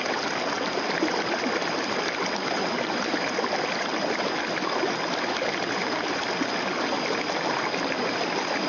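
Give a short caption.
Shallow stream rushing steadily over rocks and a low rock cascade.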